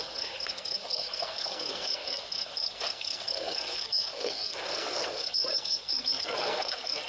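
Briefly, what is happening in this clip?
Night insects chirping in a fast, steady, high-pitched pulse.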